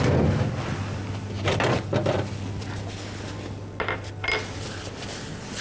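Kitchen bowls and utensils being handled: scattered clinks and knocks, the loudest just after the start, with more around 2 s and between 4 and 4.5 s.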